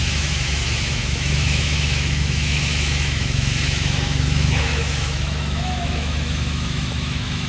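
A steady low motor hum, like an engine running, with an even high-pitched hiss over it.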